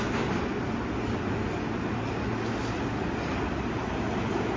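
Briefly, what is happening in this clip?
New York City subway L train running along the track, heard from inside the car: a steady rumble of wheels on rail.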